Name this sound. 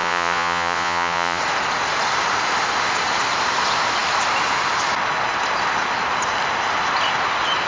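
ambient noise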